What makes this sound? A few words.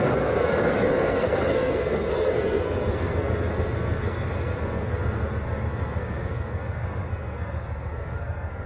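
train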